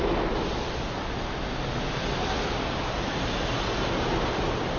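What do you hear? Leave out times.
Steady rumble and hiss of road traffic on the concrete flyover overhead.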